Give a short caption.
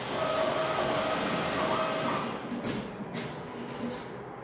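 ATM cash-deposit mechanism running as the deposited bills are carried into the safe.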